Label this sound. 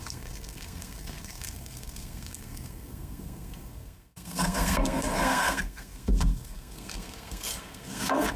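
knife cutting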